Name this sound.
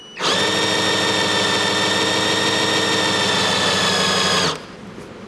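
electric motor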